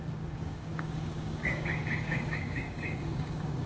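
A quick run of about eight high, evenly spaced chirps lasting just over a second, an animal's call, over a steady low hum.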